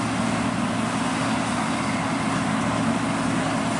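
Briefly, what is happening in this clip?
John Deere combine harvesters and grain-handling machinery running in a field: a loud, steady machine hum with wind noise on the microphone. The sound changes abruptly a few times as it cuts from one machine to another.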